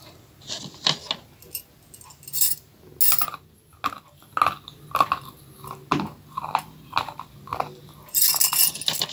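Wet slate pencils being bitten and chewed: a string of sharp, gritty crunches, roughly one or two a second, with a denser, louder grinding run near the end.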